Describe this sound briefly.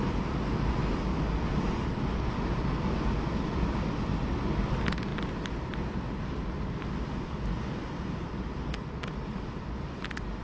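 Steady road and engine noise heard from inside a moving car on a paved highway, with some wind noise.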